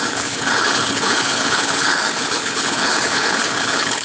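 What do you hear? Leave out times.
Stick-welding arc from a 3/32-inch 6010 electrode at about 68 amps, DC electrode positive, running the open-root pass on a steel pipe joint: a dense, steady crackle.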